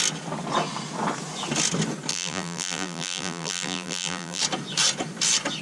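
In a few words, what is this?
ratchet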